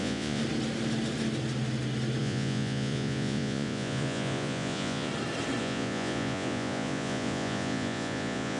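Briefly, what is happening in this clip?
Claas Jaguar 860 forage harvester chopping standing maize through its Kemper header: a loud, steady machine drone of engine and chopping under load.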